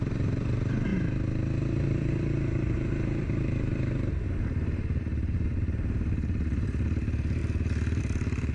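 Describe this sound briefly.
Quad ATV engine running at low speed.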